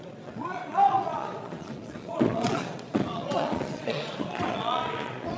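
Shouting voices of the crowd and corners in a boxing hall, with a few sharp thuds of boxing gloves landing, the clearest about two and three seconds in.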